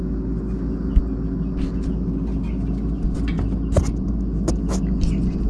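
Small metal clicks and taps of a bolt being fitted into a welded steel alternator bracket, with one knock about a second in, over a steady low hum.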